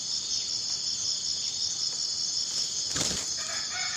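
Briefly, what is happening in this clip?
Red junglefowl roosters crowing.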